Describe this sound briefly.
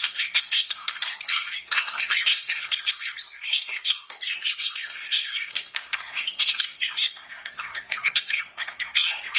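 A group of budgerigars chattering, a dense, unbroken stream of many quick overlapping chirps and warbles.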